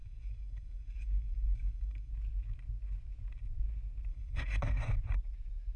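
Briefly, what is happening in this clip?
Steady low rumble of wind and handling noise on a pole-mounted action camera's microphone, carried by a hiker on foot.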